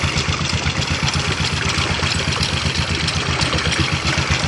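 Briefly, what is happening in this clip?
An engine running steadily at idle-like speed, with an even low chugging pulse throughout.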